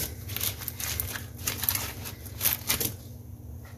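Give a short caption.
A sponge loaded with soap and cleaning paste is being squeezed and worked by hand. The foam crackles and squishes in irregular bursts, with a few sharp clicks.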